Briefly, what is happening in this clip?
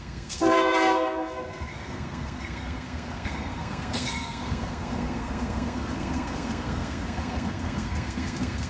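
Two Union Pacific GE AC4400CW diesel freight locomotives approach and pass, growing louder.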